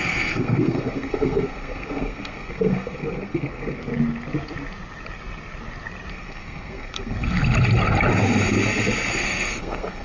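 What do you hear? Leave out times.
A scuba diver's exhaled breath bubbling out of the regulator, heard underwater through the camera's waterproof housing.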